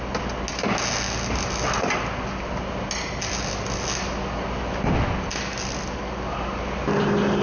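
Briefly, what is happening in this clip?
Compressed-air paint spray gun hissing as paint is sprayed onto car body panels, in two stretches.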